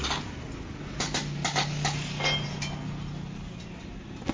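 A series of sharp metallic clinks and taps, about eight of them bunched together in the middle and one more near the end, over a steady low hum.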